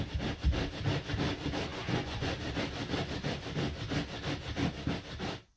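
A long spirit level worked rapidly back and forth across the fresh sand-cement mortar bed of a shower pan, striking it off flat: a loud, quick, even scraping rhythm that stops near the end.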